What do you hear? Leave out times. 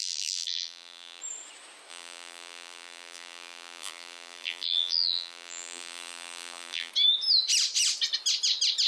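Icterine warbler singing: fast, varied phrases of quickly repeated high notes and chattering trills.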